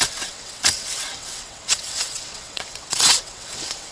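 Steel shovel blade chopping down into forest soil and roots: two sharp strikes in the first second, a couple of lighter ones, then a longer gritty burst near the end.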